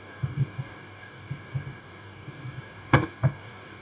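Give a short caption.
Sparse clicks and knocks of a small robot car's chassis and parts being handled and set down on a tabletop.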